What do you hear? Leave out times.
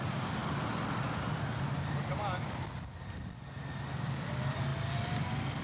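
Outdoor background of indistinct voices over a steady motor hum.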